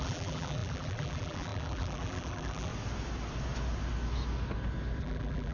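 Packaged heat pump running: a steady low compressor hum under the even rush of the condenser fan's airflow.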